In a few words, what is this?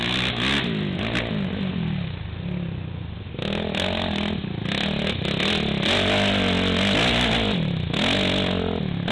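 ATV engine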